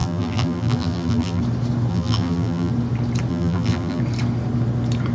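A person chewing a mouthful of soft mac and cheese mixed with banana, with faint irregular wet mouth clicks, over a steady low hum.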